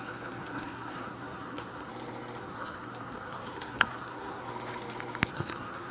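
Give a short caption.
Steady low background hum and hiss.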